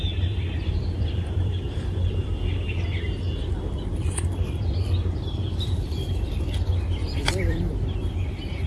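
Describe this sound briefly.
Outdoor ambience: a steady low rumble with faint birds chirping now and then, and faint distant voices.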